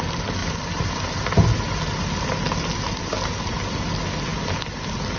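Hot oil sizzling steadily in a pot of cooked chicken strips as chopped red onion is tipped in.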